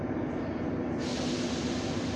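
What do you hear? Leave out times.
An 81-71 metro car's traction motors and running gear, heard from inside the car as the train pulls away, a steady rumble with a low hum.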